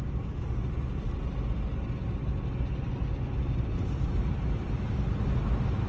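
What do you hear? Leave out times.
Steady road noise inside a moving car.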